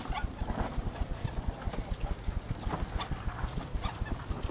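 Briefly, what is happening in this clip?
Plastic wheels of a child's ride-on toy rattling and clattering over a bumpy dirt path, an irregular run of small knocks and clicks with a few sharper clicks here and there.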